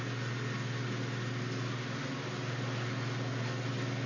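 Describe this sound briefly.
Jetted spa bathtub's pump running, a steady low hum, with the jets churning the bathwater. It is a test run of the jets.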